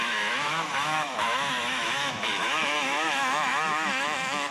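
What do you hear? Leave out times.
250cc ATV engine running hard at high revs on a steep dirt climb, its pitch wavering up and down as the throttle works and the wheels spin.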